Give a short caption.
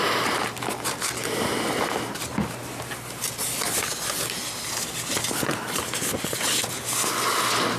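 Paper rustling and Bible pages being handled and turned at a lectern.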